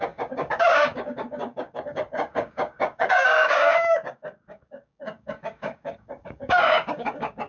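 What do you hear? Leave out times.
Broody mother hen clucking.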